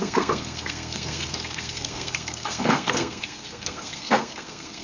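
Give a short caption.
Hot oil sizzling steadily as a battered whole onion deep-fries.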